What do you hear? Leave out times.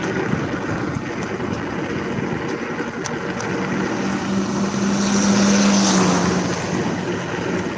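Road traffic and wind rush heard from a slow-moving electric scooter.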